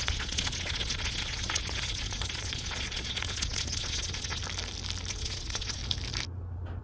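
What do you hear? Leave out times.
Fresh spiral börek just out of the oven, its hot butter sizzling with a dense, fine crackle.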